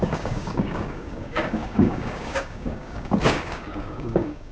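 A handful of irregular knocks and clatters of debris and loose objects being stepped on or shifted in a cluttered room.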